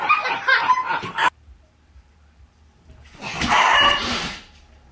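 A dog barking: one loud outburst about a second long, a little past the middle. Before it, people's voices cut off abruptly about one and a half seconds in.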